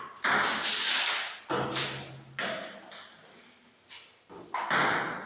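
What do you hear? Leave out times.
Table tennis rally: the celluloid ball clicking off paddles and the table in quick succession, each click echoing in a bare hard-walled room.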